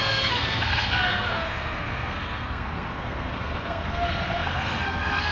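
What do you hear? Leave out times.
High-pitched whine of an RC speedboat's Leopard 4074 2150kv brushless motor (Drifter MK2 on 6S) running across the water.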